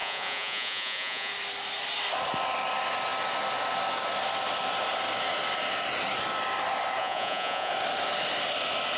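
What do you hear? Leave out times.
Alan Truman hot-air blow brush running continuously, blowing air through wet hair as it is brushed.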